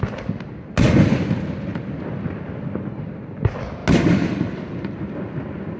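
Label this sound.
fireworks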